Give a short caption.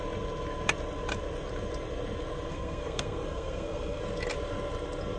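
A steady low hum with a few sharp, faint clicks scattered through it: a cat crunching dry food from its bowl.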